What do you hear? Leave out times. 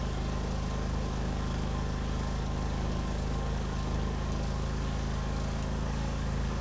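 Briggs & Stratton Vanguard 21 hp V-twin engine of a Steel Green sprayer-spreader running steadily at constant speed.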